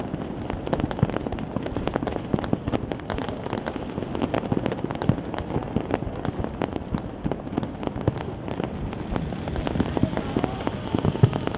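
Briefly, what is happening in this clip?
Fireworks display going off without a break: rapid, overlapping bangs and crackling bursts.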